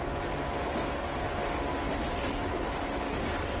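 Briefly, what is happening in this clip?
Onboard running sound of a JR 115 series electric train (KuMoHa 115-501) at a steady speed: the MT54 traction motors and gears hum with a few steady tones, and the wheels click over rail joints now and then.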